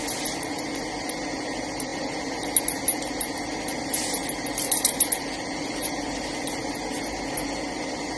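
Light clicks and taps of a small plastic food container as a toy poodle eats from it, a few scattered around the middle and a cluster about four to five seconds in, over a steady low room hum.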